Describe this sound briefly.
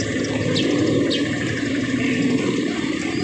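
Steady rush of running water, with faint short high ticks scattered through it.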